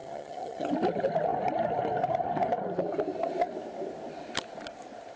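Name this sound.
air bubbles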